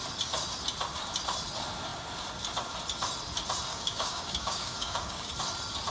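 Pneumatic wire mesh spot-welding machine cycling: faint, regular clacks about twice a second as its rows of air-driven electrodes close on the wires and weld.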